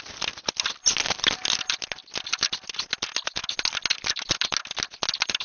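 Socket ratchet clicking in quick, irregular runs of small metal clicks as the front spindle nut is run down on a new wheel hub, brought snug but not over tight.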